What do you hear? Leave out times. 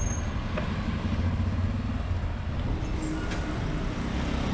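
Street traffic heard from a moving bicycle: a steady low rumble of road and wind noise, with motorbikes and cars passing.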